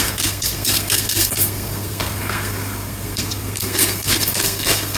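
Light clicks and taps of small metal parts being handled: a bolt fitted through an antenna element and a screwdriver bit set onto its head. The clicks come in two clusters with a quieter stretch around the middle, over a steady low hum.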